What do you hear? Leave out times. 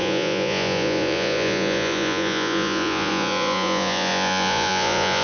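Modified 4WD pulling truck's engine at full power under sled load.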